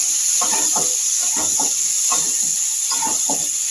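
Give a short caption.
Sliced onions and capsicum frying in oil in a nonstick kadai, stirred with a wooden spatula.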